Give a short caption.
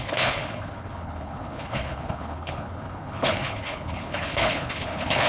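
Repeated sharp bangs on a front door, each ringing out briefly.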